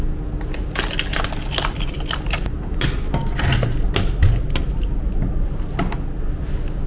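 Keys jangling and a key being worked in a door's deadbolt lock: a run of small metallic clicks and rattles starting about a second in, with two sharper clacks near the middle, over a low steady hum.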